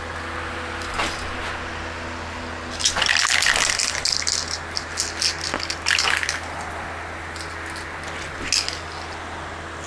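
Bursts of crackling and rustling as painted plastic fairing pieces and plastic sheeting are handled and hung, over the steady low hum of a booth fan.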